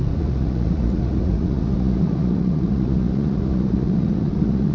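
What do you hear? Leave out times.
Automatic drive-through car wash equipment running.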